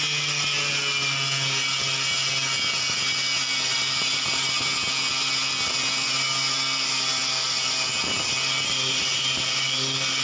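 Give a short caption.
Enka Slim LY-S1004 angle grinder grinding weld beads flat on steel: a steady, loud, high-pitched grinding.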